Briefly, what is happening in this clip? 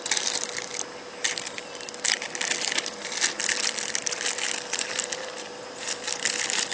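Handling noise close to the microphone.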